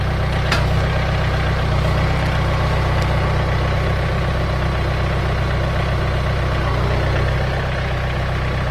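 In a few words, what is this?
tractor engine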